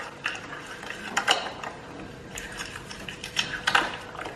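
A utensil stirring a thick mix of canned soups and onion soup mix in a glass mixing bowl, knocking and scraping against the glass in irregular clinks.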